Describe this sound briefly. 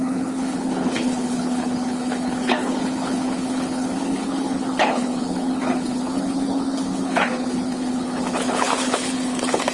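Komatsu PC200 excavator's diesel engine running steadily, its pitch stepping up and down as the hydraulics take load, while tree trunks and branches crack and splinter as the machine pushes them down.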